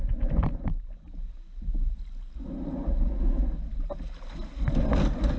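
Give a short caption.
Water sloshing and splashing against a fishing kayak's hull as it moves through shallow water, over a steady low rumble of wind on the microphone.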